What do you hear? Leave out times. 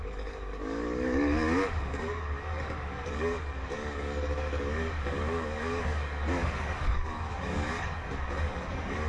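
Dirt bike engine revving up and falling back again and again as the bike is ridden over a dirt track, with a heavy low rumble of wind on the helmet-mounted microphone.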